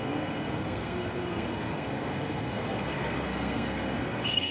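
A steady, loud rumbling noise, with a short high-pitched squeal near the end.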